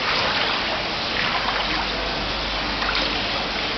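Floodwater trickling and flowing, a steady watery hiss.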